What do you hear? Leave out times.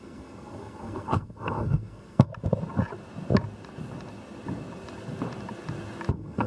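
Footsteps and handling knocks from someone walking through a building while carrying a handheld camera. The sounds are uneven.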